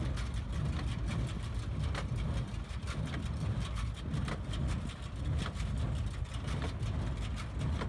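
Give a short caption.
A tractor-drawn small square hay baler at work.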